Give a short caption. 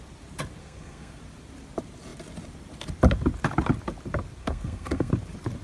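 Baby goats' small hooves tapping and scuffing on wooden boards.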